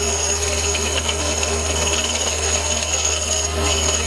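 Small metal lathe running, its tool turning down a brass rod held in a collet: a steady motor hum under the cutting noise, with a thin high whine that breaks off briefly near the end.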